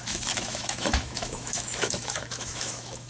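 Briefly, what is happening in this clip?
A dog nosing and pushing a small pink bucket around a wooden floor.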